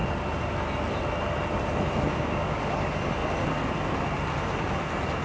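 Heavy diesel engine of a multi-axle transporter carrying a removed rail bridge span, running steadily.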